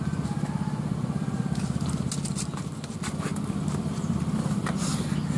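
A small engine running steadily with a fast, even pulse, with a few footsteps and sharp clicks between about two and five seconds in.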